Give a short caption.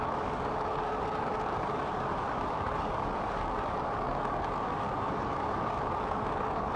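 Steady running noise of a moving road vehicle, engine and road noise holding an even level throughout.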